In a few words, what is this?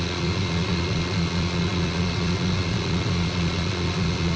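blender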